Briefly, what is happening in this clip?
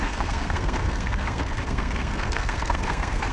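Mountain bike ridden fast over rough trail, heard from an on-bike action camera. Wind rumbles on the microphone, and the tyres and rattling bike make a dense, continuous patter of small knocks.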